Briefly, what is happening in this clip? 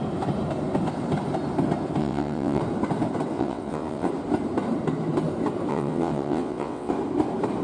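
EF81 electric locomotive hauling a towed E231 series commuter train past, with wheels clattering over rail joints and points in a steady clickety-clack.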